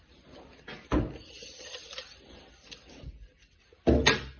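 Handling noises at a plastic tool cart: a sharp knock about a second in, faint rustling, then a louder metallic clatter near the end as a steel tape measure's blade is pulled out.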